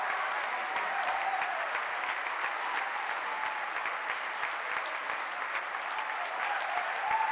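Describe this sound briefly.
Audience giving a standing ovation: sustained clapping from a large crowd.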